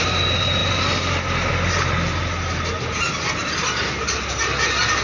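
Container semi-trailer truck's diesel engine running at low speed, with clanking and squeaking from the trailer's running gear; the engine note drops about three seconds in.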